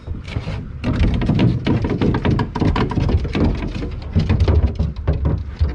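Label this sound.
boat hull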